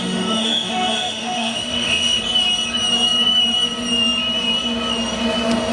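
Freight train tank cars rolling past on curved track, their wheels squealing in a high, steady, slightly wavering tone over the noise of the moving cars.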